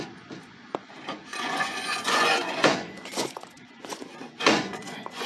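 Steel tow-bar crossbar scraping as it is slid through its mounting tube, with a string of sharp metal knocks and clinks as the bracket and bolts are handled.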